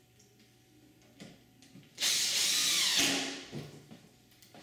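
Makita cordless drill driver running for about a second, driving a screw into the hinge side of a uPVC window sash, its pitch falling slightly as it goes. A few small clicks of handling before and after.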